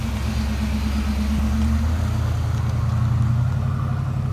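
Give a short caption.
1979 Pontiac Trans Am 10th Anniversary's V8 idling steadily.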